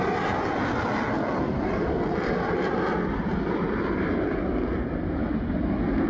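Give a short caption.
Aircraft flying past.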